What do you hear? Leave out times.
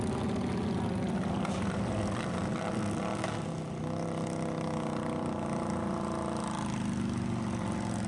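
A siren sweeps down in pitch.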